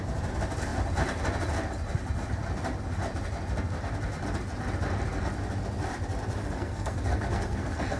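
Electric food processor running steadily, blending a sticky carob, date and shredded-coconut mixture; it gets louder for a moment near the end.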